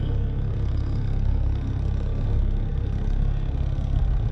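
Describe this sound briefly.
Diesel engine of a Dennis Trident double-decker bus running under way, heard from inside the bus as a steady low drone with road noise.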